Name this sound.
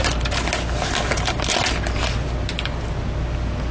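plastic bag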